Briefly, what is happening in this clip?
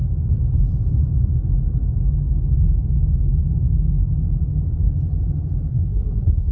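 Steady low rumble inside a moving car: engine and tyres running over a snow-covered road.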